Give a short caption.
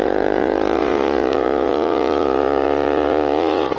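An 80cc two-stroke motorized-bicycle engine with a snapped exhaust.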